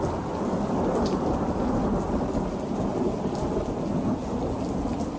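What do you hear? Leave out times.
Steady heavy rain with low rolling thunder.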